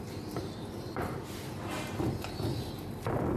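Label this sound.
spoon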